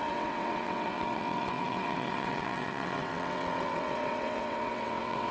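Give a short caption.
Tormach PCNC milling machine spindle running with a steady whine while a custom single-profile form tool thread-mills an aluminium test piece.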